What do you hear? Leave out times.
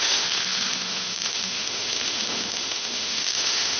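Fried rice sizzling on a hot teppan griddle, stirred and scraped with a metal spatula, with frequent short scrapes over the steady sizzle.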